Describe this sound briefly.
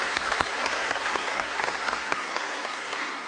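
Audience applauding: a low hush.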